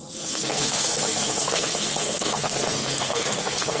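Hot oil bursts into sizzling and crackling just after the start as a breaded chicken cutlet is slid into it for deep-frying, then keeps up a steady frying hiss with small pops.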